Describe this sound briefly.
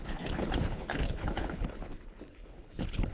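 Mountain bike rattling over wet rocks and roots on a fast descent: a constant run of knocks and clatter from the wheels and frame. Wind rushes on the microphone throughout.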